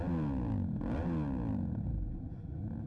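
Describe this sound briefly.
Dirt bike engine revving up and down as it is ridden.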